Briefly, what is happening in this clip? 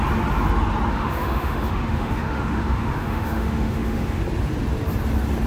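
Steady rumble of traffic on a wide city road.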